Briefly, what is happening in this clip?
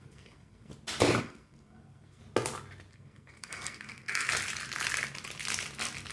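Surprise-egg and candy wrappers crinkling as they are unwrapped by hand, in long spells of crackle with short pauses and a few sharp clicks in between.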